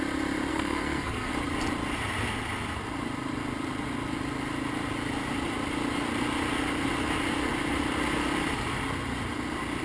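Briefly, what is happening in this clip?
Honda ATC 250ES Big Red three-wheeler's four-stroke single-cylinder engine running steadily under way on its freshly rebuilt carburetor. The engine pitch dips and rises a little now and then with the throttle, over a steady rush of wind and tyre noise.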